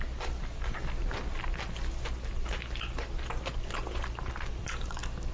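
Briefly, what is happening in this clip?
Close-miked chewing of meatball spaghetti in tomato sauce: soft, wet mouth sounds and small irregular clicks.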